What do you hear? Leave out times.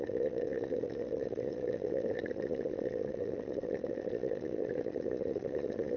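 Water in an electric kettle bubbling steadily as it comes to the boil, a continuous rushing rumble. This is the characteristic sound of trapped air escaping as the water reaches its boiling point of about 100 °C.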